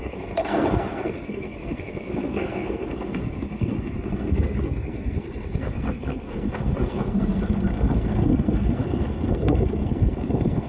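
Outboard motor of a small aluminium boat running steadily under way, with water and wind noise. A sharp click about half a second in.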